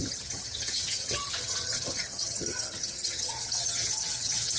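Egg-dipped, cornflour-coated chicken pieces deep-frying in hot oil in a kadhai: a soft, steady crackling sizzle.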